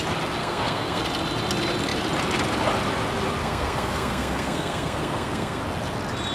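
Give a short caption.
City street traffic noise heard from a bicycle in moving traffic: a steady wash of passing vehicles and engines.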